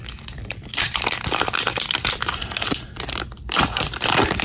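A foil wrapper of a Fleer Marvel trading-card pack being torn open by hand and crinkled, with quick crackling tears, loudest in the last second or so.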